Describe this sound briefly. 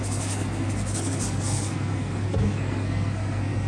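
Steady low hum.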